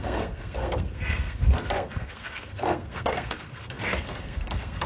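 Light knocks and clicks of tools and parts being handled, with one louder low thump about one and a half seconds in.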